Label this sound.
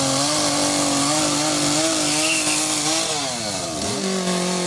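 chainsaw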